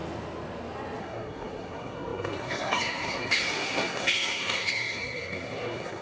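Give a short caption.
A table tennis rally in a large hall: the celluloid ball clicking off the bats and table, amid voices around the court.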